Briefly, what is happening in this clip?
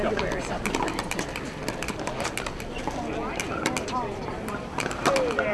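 Murmur of voices talking, with scattered sharp pops of pickleball paddles hitting plastic balls on neighbouring courts.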